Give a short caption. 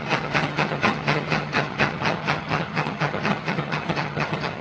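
GWR Modified Hall steam locomotive No. 6989 'Wightwick Hall' working a train past, its exhaust beats coming in a fast, even rhythm that fades gradually as the coaches pass and the train draws away. The coach wheels rumble.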